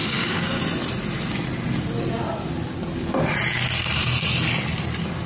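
Egg-coated eggplants frying in oil in a nonstick pan, sizzling faintly. The hiss grows louder near the start and again from about three and a half seconds in, with a light knock just before the second rise.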